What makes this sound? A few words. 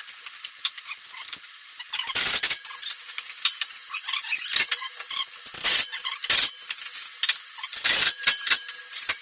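drill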